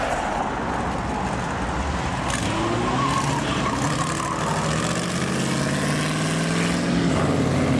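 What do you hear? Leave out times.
A line of classic and custom cars driving past one after another, their engines revving up and easing off as each pulls away.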